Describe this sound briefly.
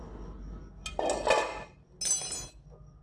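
Metal clinks and clatter as the magneto cover is taken off a Honda CG125 engine.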